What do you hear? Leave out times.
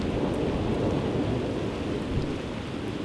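Thunder rumbling continuously over steady rain.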